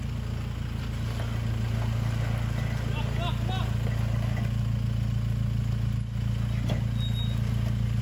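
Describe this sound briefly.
Toyota Hilux pickup engine running steadily at low revs, a constant low drone, as the truck crawls over a steep, muddy, rocky off-road trail.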